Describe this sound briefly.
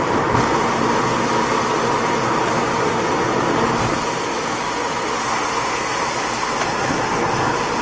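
Steady road and tyre noise of a car driving on a wet road, heard inside the cabin, with a faint steady hum.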